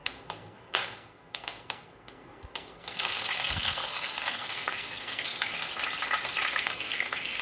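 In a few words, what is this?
frying pan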